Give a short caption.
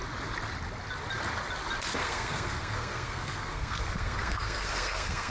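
Steady rush of fast-flowing canal water.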